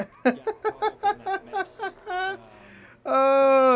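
A man laughing in a quick run of short bursts, then a loud, long held vocal sound near the end.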